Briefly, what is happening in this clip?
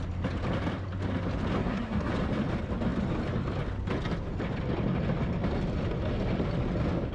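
Chevy pickup plowing heavy wet snow with a Fisher plow: the engine runs steadily under load while the blade pushes and scrapes snow and the tyres crunch through it. There is rushing wind noise on the microphone, which is mounted outside by the front wheel.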